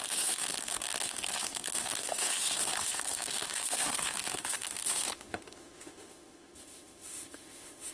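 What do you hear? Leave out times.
Foil wrapper of a hockey card pack being torn open and crinkled by gloved hands.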